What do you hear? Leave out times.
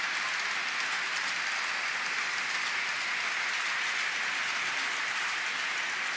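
Model freight train running along a layout's track: a steady rolling noise of its wheels on the rails.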